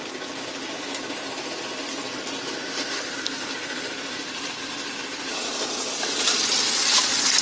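Diced pork belly sizzling in a frying pan: a steady hiss that gets louder and brighter for the last couple of seconds.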